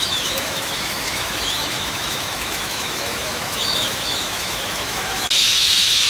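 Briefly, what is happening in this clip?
Heavy rain in a run of short recordings.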